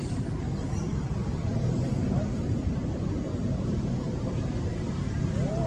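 Indistinct voices of people talking in the background over a steady low rumble, with a short rising-and-falling call near the end.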